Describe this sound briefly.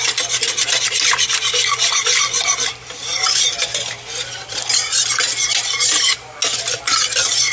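Metal wire whisk beating curry powder into coconut milk in a slow cooker's glazed stoneware crock: quick, continuous scraping with sharp ticks as the wires strike the pot, over the wet churn of the liquid.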